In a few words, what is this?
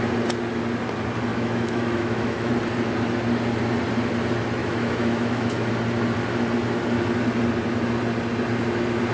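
hum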